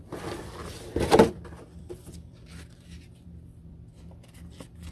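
Cardboard diecast car box being handled and opened by hand: a rustling scrape, loudest about a second in, then a few light clicks and taps of the packaging.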